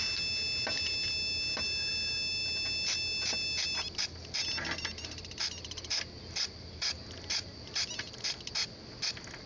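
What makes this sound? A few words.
spray can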